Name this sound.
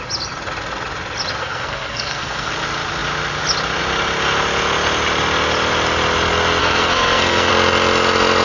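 mini bike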